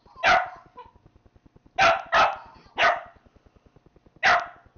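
Small dog barking five times at a mechanical toy hamster: single barks about half a second in, two in quick succession about two seconds in, then one more at about three seconds and one near the end, with a faint, fast, even ticking underneath.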